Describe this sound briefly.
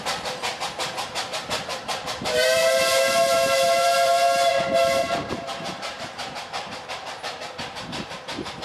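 Quarry Hunslet 0-4-0 tank steam locomotive chuffing away with its train in quick, even beats that grow fainter as it draws off.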